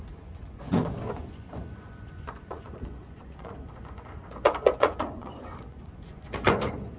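Hood side panel of a 1933 Auburn being shut and its latches fastened by hand: a knock about half a second in, a quick run of sharp latch clicks around four and a half seconds in, and another knock near the end.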